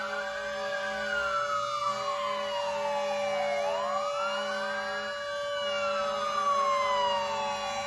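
Fire truck wail sirens. One tone rises quickly, then falls slowly, in a cycle of about four seconds, while a second siren sweeps higher and out of step with it.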